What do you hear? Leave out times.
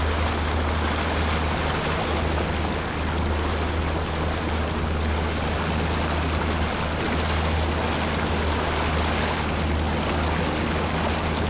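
Boat motor running with water and wind noise.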